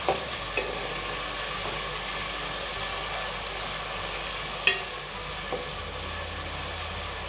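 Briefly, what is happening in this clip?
Chopped tomatoes sizzling in hot oil in a pan with fried onions, green chillies and curry leaves, stirred with a spoon that clicks and knocks against the pan now and then.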